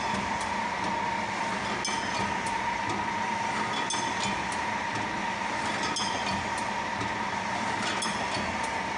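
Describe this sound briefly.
Fimer RT12 monobloc wine-bottle filler and corker running with a steady hum and whine.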